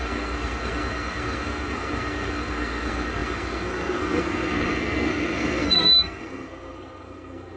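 4000 BTU window air conditioner running with a steady hum and fan noise. About six seconds in, its control panel gives one short, high beep, and the running sound then drops to a much quieter level.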